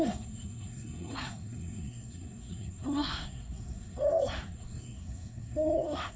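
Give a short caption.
Rustling and knocking from a stick and wicker basket being handled in grass while a snake is caught, under a steady high insect drone.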